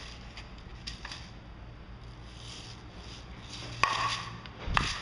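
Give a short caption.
A green plastic Sprite bottle handled and crinkled by a baby: scattered clicks and knocks.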